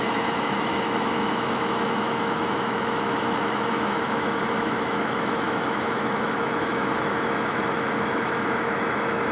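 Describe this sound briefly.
Aerial fire truck's diesel engine running steadily with an even hum.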